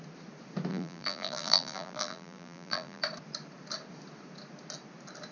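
Light metallic clinks and clicks, about a dozen spread over roughly five seconds, some ringing briefly: a steel bicycle disc brake rotor and its Torx bolts being handled and set down.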